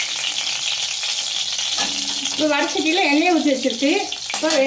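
Hot oil sizzling steadily in an iron kadai as a perforated ladle stirs it. A person's voice comes in over the sizzle from about halfway through.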